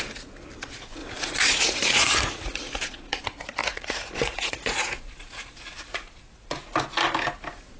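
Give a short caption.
Toothbrush packaging being torn open and crinkled close to the microphone, in soft bursts of rustling with quiet gaps.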